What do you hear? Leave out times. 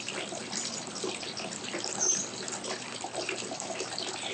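Scattered short, high chirps of small birds over a steady wash of trickling, splashing water.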